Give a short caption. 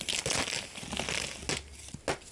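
Blocks of gym chalk snapped and crushed by hand: a quick run of sharp snaps mixed with dry, crumbly crunching, going on without a break.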